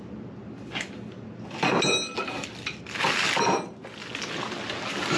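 Metal parts of a Rask radial arm saw kit clanking and rattling against each other as they are handled and set down, in several short bursts. The loudest burst, about two seconds in, leaves a brief metallic ring.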